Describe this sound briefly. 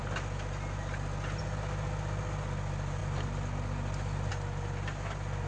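Case Super K backhoe loader's diesel engine running steadily while the hydraulic backhoe arm digs, the engine note dipping briefly as the arm works. Short knocks and clanks from the arm and bucket come a few times.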